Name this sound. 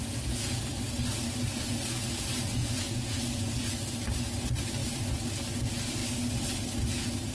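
frying pan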